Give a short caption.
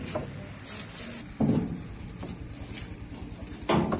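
Precast concrete poles knocking against one another as they are handled and stacked by hand.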